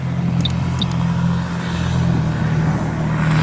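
Nitro glow engine of a large RC F4U Corsair model airplane in flight, a steady drone.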